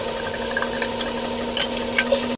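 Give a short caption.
Peanuts and onions sizzling in a steel kadhai for poha, a steady frying hiss over a low steady hum.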